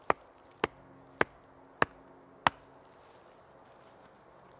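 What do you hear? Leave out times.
Hatchet pounding a wooden stake into the ground.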